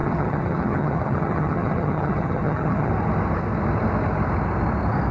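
John Deere farm tractor's engine idling steadily with an even low pulsing.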